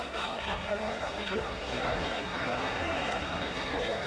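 A man talking at close range, over a steady background murmur of an arena crowd.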